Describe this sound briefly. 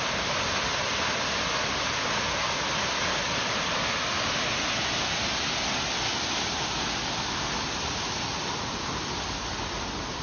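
Steady rush of a 70-foot waterfall, water falling from a ledge into a pool.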